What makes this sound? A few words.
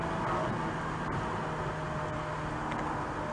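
car engine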